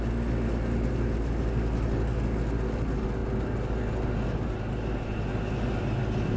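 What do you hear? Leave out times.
Piaggio Vespacar P2's single-cylinder two-stroke engine running steadily on the move, heard from inside the cab. The driver suspects an air leak upsetting the carburettor, making the engine super sensitive on the throttle.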